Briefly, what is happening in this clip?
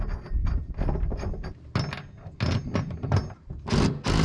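DeWalt 20V Max cordless impact driver hammering in repeated bursts as it tightens the nuts on new mower deck spindles and pulleys.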